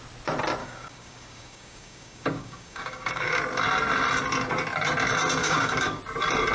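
A threaded steel lead screw being slid into the end of a CNC machine's aluminium X-axis gantry, its threads rubbing and scraping against the metal. Two light knocks of parts being handled come first.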